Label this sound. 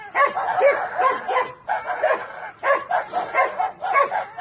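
dog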